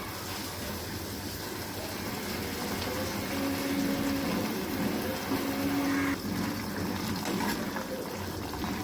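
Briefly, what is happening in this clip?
Spiced gravy bubbling at a boil in a frying pan as fried fish pieces are set into it, with a couple of light spatula knocks against the pan.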